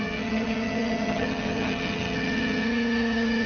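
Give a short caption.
TBS Discovery quadcopter's motors and propellers humming steadily in flight, heard from its onboard camera, the pitch wavering only slightly.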